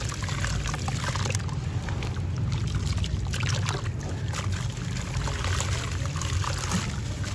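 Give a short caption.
Dry sand-and-cement chunks crumbling in the hands: a steady run of gritty crackling and crunching, with grit and crumbs trickling and pattering into a tub of water.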